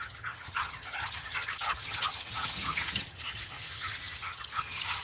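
Doberman panting hard in a steady rhythm of about three breaths a second, out of breath from a long run.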